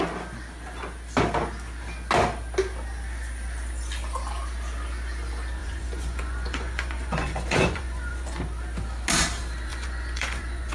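A few sharp knocks, about one, two, seven and nine seconds in, the last the loudest, over a steady low hum.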